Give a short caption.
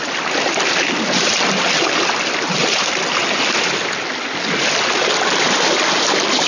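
Fast-flowing floodwater rushing and sloshing around a person wading knee-deep, with splashes from their steps.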